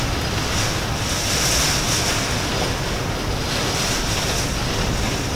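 Heavy rain pouring down, a steady dense hiss that swells and eases slightly every second or so.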